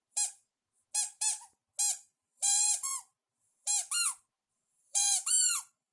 Squeeking dog toy,OWI
Squeaking dog toy
dog, squeak, toy